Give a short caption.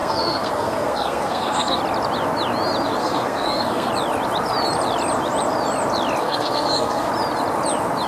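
Common kestrel chicks begging in the nest hollow at a feeding: rapid, high, thin chirping calls that keep on without a break, over a steady background hum.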